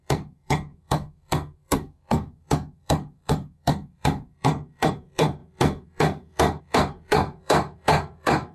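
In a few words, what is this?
bread slicer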